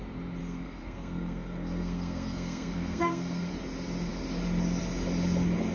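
Great Western Railway Class 166 Turbo diesel multiple unit approaching, its diesel engines growing louder as it nears. Its horn gives one short toot about halfway through.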